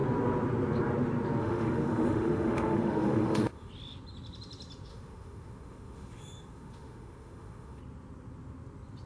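A loud, steady low rumble with a faint, slowly falling tone that cuts off abruptly about three seconds in. After it, a much quieter outdoor background with small birds giving short high chirps and a brief trill.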